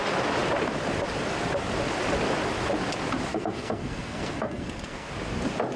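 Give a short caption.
Rush of water and wind aboard a maxi trimaran sailing fast, a steady hiss of spray and hull wash with wind on the microphone. Scattered short knocks and clicks from the boat run through it.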